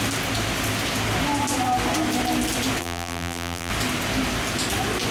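Thunderstorm rain falling steadily, with the sharp ticks of single drops striking a surface close by.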